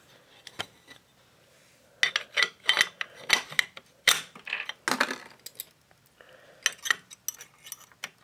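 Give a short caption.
Hands handling a galvanized metal meter socket.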